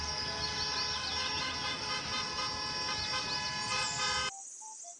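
Several school bus horns honking together in one long, continuous sound, cutting off suddenly about four and a half seconds in.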